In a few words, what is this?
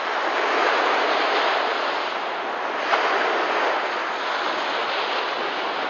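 lake waves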